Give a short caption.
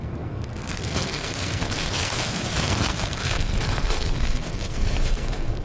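Wood campfire crackling under a wire-mesh grill.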